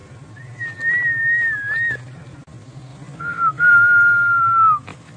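A person whistling: one long note that wavers in pitch, then after a pause a short note and a longer, steady, lower note that dips at its end.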